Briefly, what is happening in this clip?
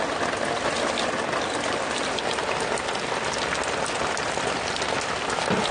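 Steady rain falling, an even hiss with scattered sharp drop ticks.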